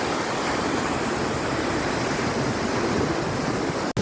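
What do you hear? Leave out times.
Sea waves breaking and washing over a flat rock shelf, the surf swelling and easing in slow surges, with wind buffeting the microphone.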